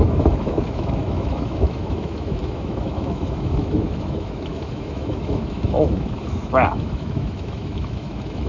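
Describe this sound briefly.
Thunder rumbling and slowly dying away over steady rain.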